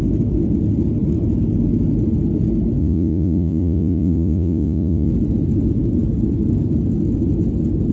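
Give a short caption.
Cabin noise of a Boeing 737-700 on its takeoff run, its CFM56-7B turbofans at takeoff thrust: a loud, steady, deep rumble with the rush of air over the airframe.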